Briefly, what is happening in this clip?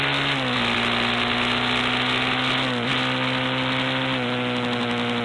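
Dirt bike engine running hard on the road, its pitch climbing and dropping back several times as it shifts up through the gears.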